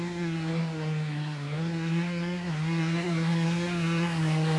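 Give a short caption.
Diesel garden pulling tractor engines running hard under load as they pull the sled, in two runs cut together.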